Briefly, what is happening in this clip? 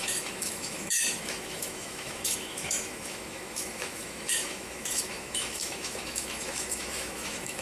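Forks and spoons clinking and scraping against ceramic plates as several people eat noodles: irregular sharp clinks, with now and then a longer slurp of noodles.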